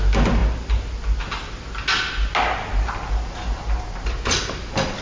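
Scattered metallic clicks and knocks, about six of them at uneven times, the loudest about two seconds in, as the bottom bag holder is worked loose from a pull golf cart's metal frame.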